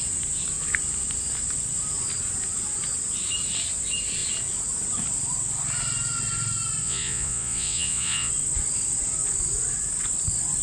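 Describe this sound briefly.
Insects trilling in a steady high-pitched evening chorus, with occasional short bird chirps.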